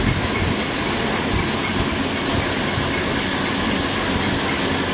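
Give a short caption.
Biscuit packing line running: conveyor and packing machine making a steady mechanical hum and hiss with a faint high whine.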